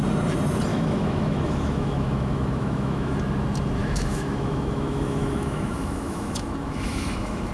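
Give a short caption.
A car heard from inside the cabin while driving on a highway.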